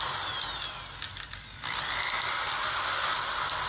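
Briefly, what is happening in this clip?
Cordless drill spinning a sandpaper dowel inside a golf iron's hosel, sanding out rust and debris.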